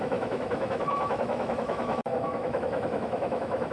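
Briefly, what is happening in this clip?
Narrow-gauge steam locomotive hauling a passenger train, running steadily with its exhaust and the wheels on the rails.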